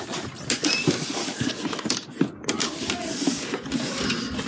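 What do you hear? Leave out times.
Handling noise from a phone being carried about: irregular clicks, knocks and rustling.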